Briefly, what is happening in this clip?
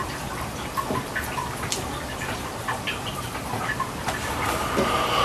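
Scattered light taps and rubbing of a folded leather case being pressed and handled on a granite slab.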